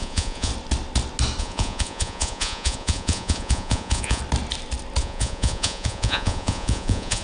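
Stone pestle pounding a chicken breast wrapped in cling film on a wooden chopping board to flatten it: a quick, steady run of blows, several a second.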